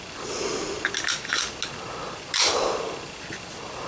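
Handling clicks of a stainless steel pistol magazine, a quick run of about four small clicks, then one sharper metallic snap with a short ring about two and a half seconds in as the magazine is seated in an NAA Guardian .32 ACP pocket pistol.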